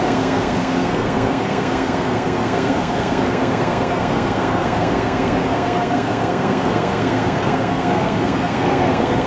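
Okuma ES-L10 CNC lathe running with its spindle turning at steady speed: a constant mechanical hum with a couple of held whining tones.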